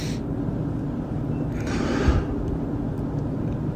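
A man crying, with two sniffling breaths: one just at the start and a sharper one about two seconds in.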